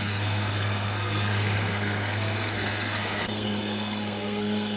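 Random orbital sander with a dust-extraction hose running steadily while it sands dried primer on a car's trunk lid with a 400-grit disc on an interface pad: a steady motor hum under an even sanding hiss, slightly quieter in the second half.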